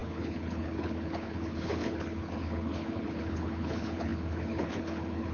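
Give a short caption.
Steady hum of running machinery, with scattered short clicks and knocks.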